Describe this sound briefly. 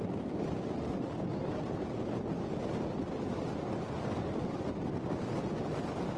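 Strong wind buffeting the microphone: a loud, steady noise weighted toward the low end, with nothing else standing out.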